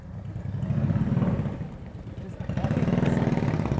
Berlin: Vermessungspunkt Maybachufer / Bürknerstraße - Klangvermessung Kreuzkölln ::: 17.04.2013 ::: 02:13